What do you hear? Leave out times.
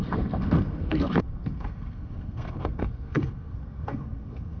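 Small fishing boat on open water.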